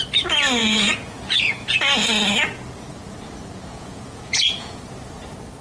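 Arabian Mau cat chattering at a bird: quick clicking chirps and two drawn-out mews that fall in pitch, about a second and a half apart, then a single short high chirp near the five-second mark.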